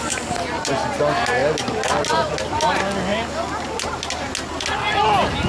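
Many overlapping voices of spectators and players calling out across a football field, with scattered sharp clicks throughout.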